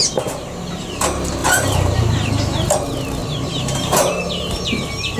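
Chickens clucking, with small birds chirping in quick short calls and a few sharp clicks.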